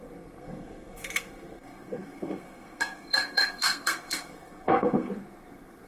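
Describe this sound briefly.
Two eggs being beaten in a bowl, with the utensil clinking against the bowl.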